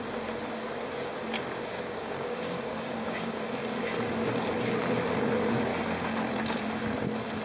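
Pair chairlift in motion, heard from the chair: a steady low hum over a rushing noise, swelling a little around the middle, with a few faint clicks.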